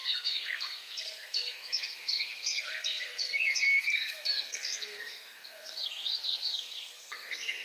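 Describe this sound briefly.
Several songbirds singing together in a dense morning chorus of quick, varied phrases.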